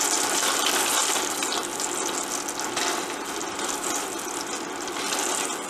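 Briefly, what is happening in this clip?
Slices of Spam sizzling in hot oil in a stainless steel pan, a steady frying hiss on a hotplate just turned up for browning.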